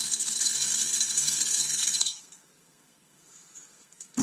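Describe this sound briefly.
Water from a garden hose hissing as it jets into a coolant drain hole of the engine block, flushing out sludge.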